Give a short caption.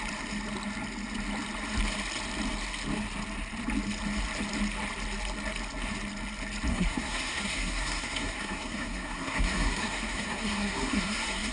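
Water rushing and splashing along the hull of a small Sabot sailing dinghy moving fast through choppy water, in irregular surges, with a low rumble of wind on the microphone.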